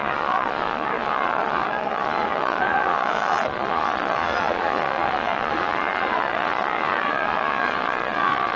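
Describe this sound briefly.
Football crowd in the stands talking and calling out: a steady babble of many voices, none standing out.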